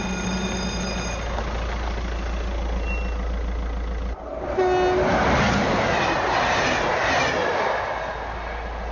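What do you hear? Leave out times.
A train horn sounds.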